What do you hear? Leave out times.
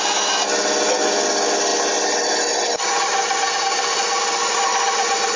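Benchtop bandsaw cutting a lacewood slingshot blank along a traced outline: the motor and blade run steadily while the blade rasps through the hardwood, with the sound jumping abruptly a few times.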